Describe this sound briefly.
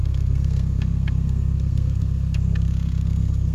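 Mercury 40–60 hp EFI four-stroke outboard running steadily at low revs on the test stand.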